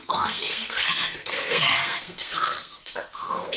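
Whispered speech.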